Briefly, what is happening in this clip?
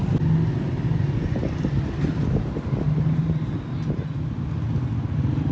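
Street traffic: motor vehicle engines running and passing, with a steady low hum and scattered knocks and rustles.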